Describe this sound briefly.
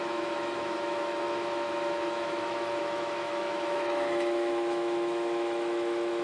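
Steady droning hum of a lift car's exhaust fan, several steady tones held together inside the car of a 1964 Schindler traction lift.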